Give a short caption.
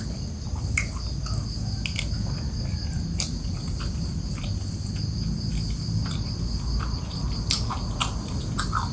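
Close chewing and mouth sounds of a person eating rice with stewed bamboo shoots, with scattered sharp clicks of a metal spoon against the bowl.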